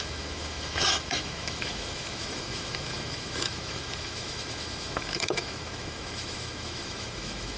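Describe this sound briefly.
A black kitten pawing and scrambling on a lap: scattered scratches and rustles of claws and paws on clothing, with a few sharp knocks.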